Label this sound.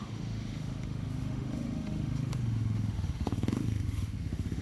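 motorcycle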